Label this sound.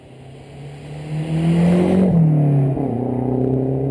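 car exhaust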